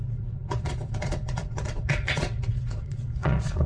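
A deck of oracle cards being hand-shuffled: a quick run of rapid clicks as the cards flick against each other, broken by three louder knocks, the loudest about three and a half seconds in.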